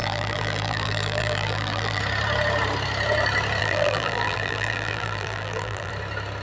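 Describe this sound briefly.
Powertrac 435 tractor's three-cylinder diesel engine running steadily under load, pulling a spring-tine cultivator through the soil.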